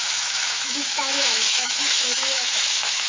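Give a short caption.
Sharp clicks and knocks of kitchen utensils.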